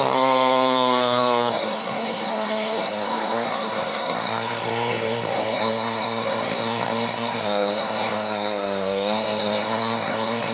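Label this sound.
chainsaw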